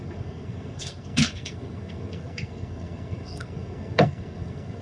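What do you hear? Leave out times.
Metal spoon clicking and knocking against a plate as food is scooped up.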